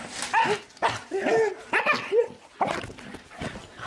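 Excited dog whining and yipping in a string of short pitched calls, with sharp clicks between them: a dog greeting its returning owners.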